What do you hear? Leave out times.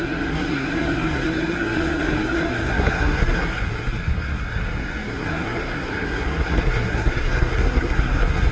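Yamaha sport bike's engine pulling hard and rising in pitch.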